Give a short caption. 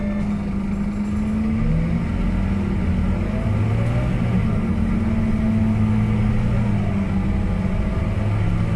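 Scania K230UB city bus heard from inside the passenger saloon.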